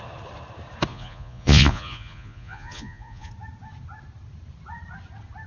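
A single loud thump about one and a half seconds in, followed by a small dog barking in quick runs of short, high yaps, fainter than the thump.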